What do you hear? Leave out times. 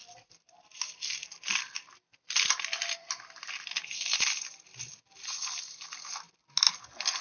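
A pile of metal coins clinking and rattling as a toy excavator is pushed and scooped through them by hand, in irregular bursts with short pauses between.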